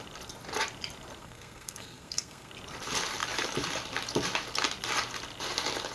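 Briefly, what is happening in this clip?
Close-miked eating sounds of a person chewing French fries: scattered wet mouth clicks and smacks.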